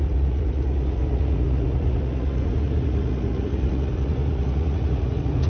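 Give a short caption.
Tractor-trailer's diesel engine running under way, heard from inside the cab, as a steady low drone with road noise.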